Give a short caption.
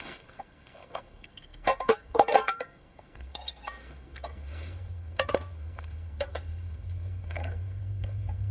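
Water poured from a plastic water bottle into a camp cup.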